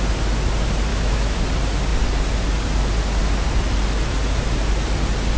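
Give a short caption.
Steady hiss with a low hum beneath it: the noise floor of the recording, with nothing else standing out.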